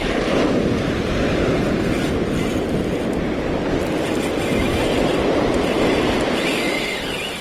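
Surf washing up the beach: a rush of water noise that sets in sharply just after the start, holds for several seconds and fades away near the end.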